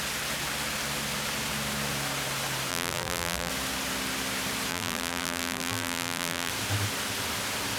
Danjin Rd. 石門區尖鹿里 - the small waterfall
Traffic Sound, In the small mountain next to the waterfall
Sony PCM D50